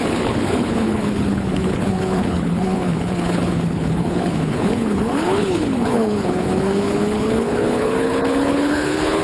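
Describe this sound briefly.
Onboard sound of an F1 racing sidecar's 1000cc four-stroke motorcycle engine at racing speed. The engine note falls away under braking into corners and climbs under acceleration, with sharp pitch drops at gear changes, over a steady rush of wind.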